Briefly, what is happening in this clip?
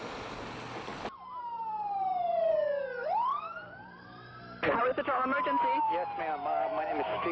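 Siren wailing in a dull, old news recording, its pitch gliding down and sweeping back up, after a short stretch of steady outdoor noise.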